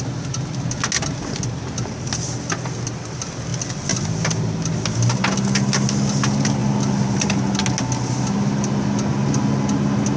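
Car running slowly over a snowy road, heard inside the cabin: a low engine and road hum that settles into a steadier drone about halfway through, with scattered sharp clicks and ticks. The sound drops off suddenly just before the end.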